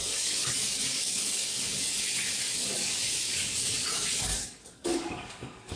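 Kitchen sink faucet running in a steady hiss for about four seconds while a fork is wetted under it, then shut off. A short knock follows.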